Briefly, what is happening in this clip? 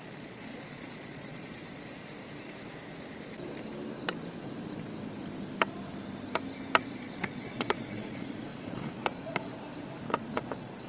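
Steady insect chorus.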